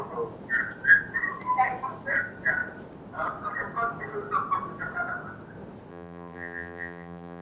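A caller's voice coming in over a telephone line, thin and broken up with a whistly edge, fading out after about five seconds. The host's next words ask the caller to listen through the phone and turn the sound off, which points to the caller's television sound feeding back into the call.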